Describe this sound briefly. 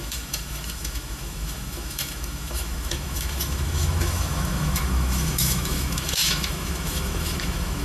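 Scattered small clicks and light plastic-and-metal clatter as an HP LaserJet 5200 fuser assembly is taken apart by hand, its wire clips and latches being released.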